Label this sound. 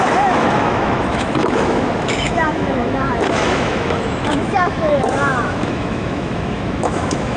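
footsteps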